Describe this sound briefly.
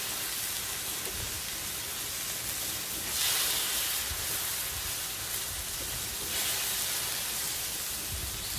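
Raw chicken breasts sizzling on a hot, avocado-oiled flat-top griddle.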